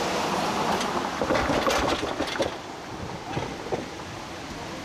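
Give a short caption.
A car driving past at road speed.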